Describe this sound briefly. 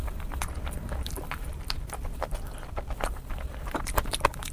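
Close-miked eating sounds sped up to double speed: rapid chewing, biting and mouth smacks on rice, chicken and egg curry eaten by hand, a dense stream of quick clicks and smacks.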